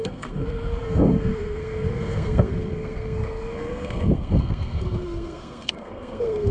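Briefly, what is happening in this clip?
Electric scooter's 450-watt motor whining as the scooter rides past, its pitch rising as it speeds up and falling as it slows, several times over. A few loud low rumbles break in.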